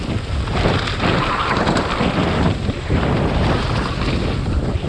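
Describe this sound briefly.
Wind noise on the microphone during a fast mountain-bike descent, with tyres rolling over dirt and rock and the bike knocking and rattling over bumps.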